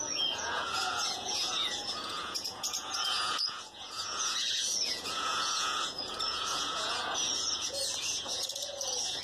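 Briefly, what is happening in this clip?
A flock of caged exhibition budgerigars chattering: a dense, continuous mix of overlapping high chirps and warbles, with lower warbling notes and scattered sharp clicks.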